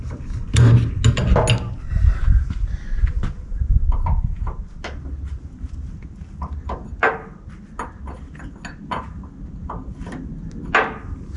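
Irregular metallic clicks and knocks of a hand wrench working the retaining bolt on the bucket-tilt cylinder's mounting pin of a boom lift. The sharpest knock comes about half a second in.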